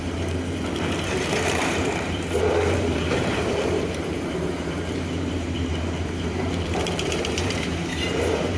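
Doppelmayr UNI detachable quad chairlift terminal running with a steady low mechanical hum as the haul rope and chairs move through it. A clunk comes about two seconds in, and a quick run of clicks near the end as chairs pass through the terminal and onto the line.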